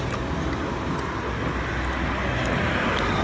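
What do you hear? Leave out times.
Steady outdoor background rumble, the kind tagged as vehicle noise, with a faint murmur of other voices.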